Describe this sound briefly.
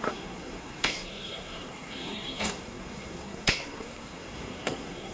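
Light metal-on-metal taps, about six at uneven intervals, on a rod driving a jammed bushing out of a Mahindra Scorpio's AC blower motor. The bushing is worn and seized, the cause of the motor's noise.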